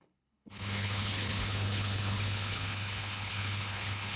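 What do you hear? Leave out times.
A few light clicks and rustles of metal filings being brushed off a vise.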